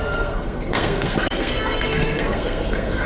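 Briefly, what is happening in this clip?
Badminton rackets striking shuttlecocks in a sports hall: a handful of sharp cracks at irregular intervals.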